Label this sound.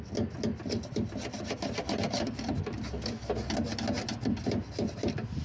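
screwdriver scraping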